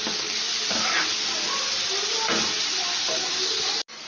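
Goat liver in tomato masala sizzling on a tawa while being stirred and fried, with a steady hiss and occasional scrapes of the spatula, the sharpest about two and a half seconds in. The sound breaks off abruptly near the end.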